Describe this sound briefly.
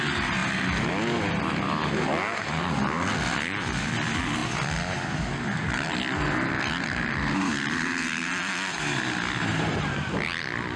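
Several motocross bikes' engines revving hard and easing off as they race around the dirt track, their pitch rising and falling again and again with throttle and gear changes.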